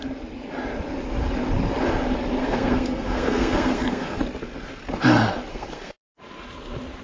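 Mountain bike riding on a dirt trail: wind and rolling trail noise on the moving camera with a steady hum, a brief loud burst about four and a half seconds in, and the sound cutting out completely for a moment just after.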